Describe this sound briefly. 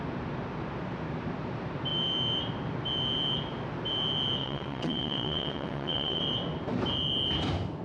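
Door-closing warning on a CSR Zhuzhou LRT train.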